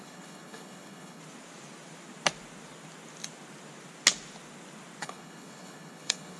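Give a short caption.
Knife cutting into a wooden stick as it is carved: a series of sharp, short clicks at irregular intervals.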